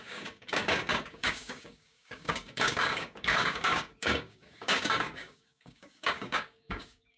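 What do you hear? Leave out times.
Plastic sections of a cat exercise wheel being pried apart and handled: an irregular series of knocks, clacks and scrapes of hard plastic.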